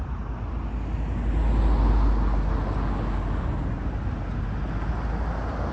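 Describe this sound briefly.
Road traffic: several cars driving by one after another, each swelling and fading, over a low rumble.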